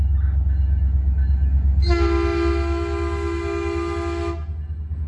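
Caltrain MP36 diesel-electric locomotive approaching with a steady low rumble, then sounding its air horn in one long chord-like blast of about two and a half seconds, starting a little before halfway through.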